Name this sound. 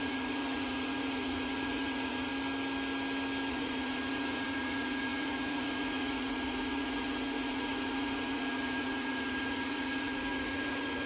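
motor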